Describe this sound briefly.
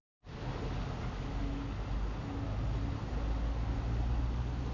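Car running, heard from inside the cabin: a steady low rumble of engine and road noise.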